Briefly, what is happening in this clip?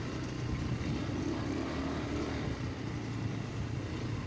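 Quad bike (ATV) engines running and revving through mud, the pitch rising and falling as the riders speed up and slow down.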